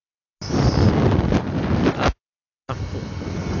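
Wind buffeting the microphone over a riding motorcycle's engine and road noise, broken twice by abrupt drops to dead silence, once at the start and once just past two seconds in.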